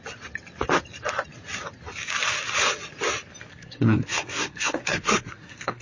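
Close handling noise: irregular rubbing, scraping and clicking of a hand and phone against a fishing rod's grip, with two dull knocks, one about half a second in and one past the middle.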